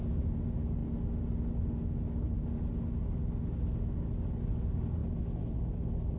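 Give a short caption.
Plymouth Scamp cruising at highway speed, heard inside the cabin: a steady drone of engine and road noise with a constant low hum.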